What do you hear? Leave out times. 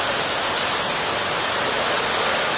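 Torrential rain pouring down in a steady, heavy hiss.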